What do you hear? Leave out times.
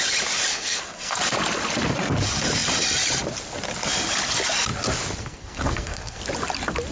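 A hooked lake trout being reeled in beside a kayak: a spinning reel cranking, and water splashing and sloshing against the hull in uneven patches.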